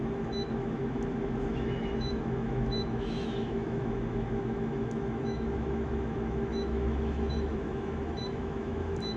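Touchscreen control panel of an office multifunction photocopier giving a short high beep at each key press, about a dozen beeps at irregular intervals as menu options are tapped. A steady low hum runs underneath.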